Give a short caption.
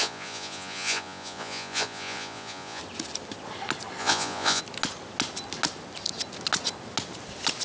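Machete blade chopping into and splitting a dry wooden stick held on a stump: a long series of sharp, irregular chops, single strikes alternating with runs of several quick strokes.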